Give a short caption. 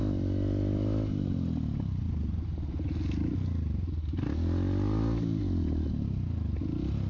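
Honda CRF150 dirt bike's four-stroke single-cylinder engine under way, the revs rising and falling again and again as the rider works the throttle. The bike clatters and rattles over a rough trail.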